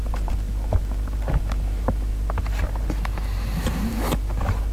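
Cloth rustling with scattered small clicks and knocks close to the microphone as a person moves and handles things. A longer rustle comes about three to four seconds in, over a steady low electrical hum.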